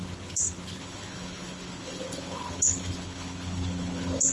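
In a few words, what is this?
cardinal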